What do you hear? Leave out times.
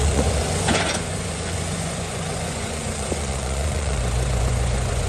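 Diesel tractor engine running steadily.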